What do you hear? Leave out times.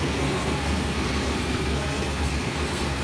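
Automatic inline piston filling and screw capping machine running.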